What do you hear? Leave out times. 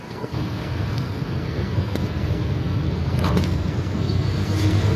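Jeepney engine and road noise heard from inside the open passenger cabin.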